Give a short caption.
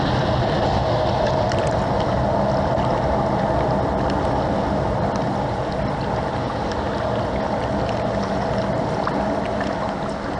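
Fast-flowing river water rushing steadily.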